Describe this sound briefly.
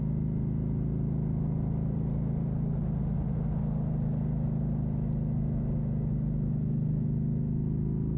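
Motorcycle engine running steadily while cruising, with wind rush on the microphone.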